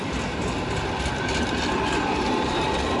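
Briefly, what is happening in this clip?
AnsaldoBreda Sirio low-floor electric tram running along street track and passing close by, its rumble growing louder as it approaches.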